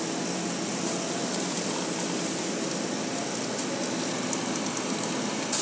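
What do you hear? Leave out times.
Self-serve convenience-store coffee machine making a cup of fresh-ground coffee.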